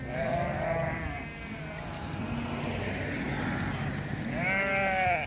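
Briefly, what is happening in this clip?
A flock of fat-tailed sheep bleating: several calls at intervals.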